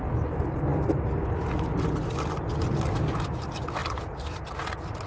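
Chalk paint thickened with gritty texture powder being stirred in a cup: soft, irregular scraping and grinding over a steady low rumble.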